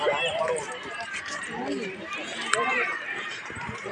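People talking around the microphone, with a child's voice among them, in a crowd of visitors.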